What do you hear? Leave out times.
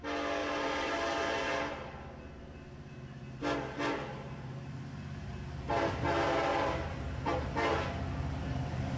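Union Pacific freight train led by an EMD SD70ACE diesel locomotive.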